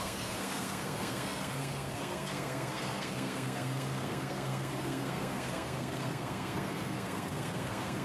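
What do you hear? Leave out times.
Eggs frying in a wok of hot oil: a loud, steady sizzle and crackle, with a low hum underneath.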